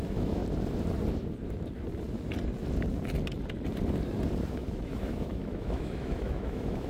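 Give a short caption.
Strong wind buffeting the camera microphone, a continuous low-pitched noise with no break.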